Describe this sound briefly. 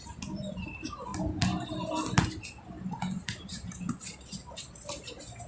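Basketball bouncing on an outdoor hard court.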